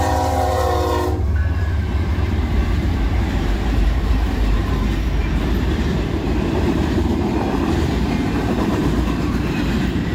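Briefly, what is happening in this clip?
Diesel locomotive air horn sounding the grade-crossing signal: two long blasts, a short one and a final long one, over the steady ringing of the crossing bell.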